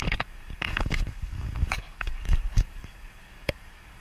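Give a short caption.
Lightsaber blades clashing in a duel.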